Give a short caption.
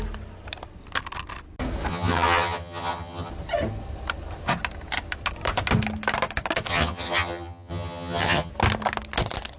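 Car tyre rolling slowly over plastic toys on asphalt and crushing them: many sharp cracks and snaps of breaking plastic.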